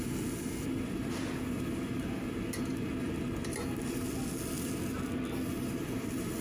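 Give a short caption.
Thick slab of aged Sendai beef sizzling on a charcoal yakiniku grill.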